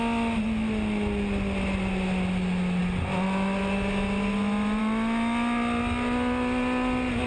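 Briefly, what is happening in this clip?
Kawasaki Z1000's inline-four engine running hard on track.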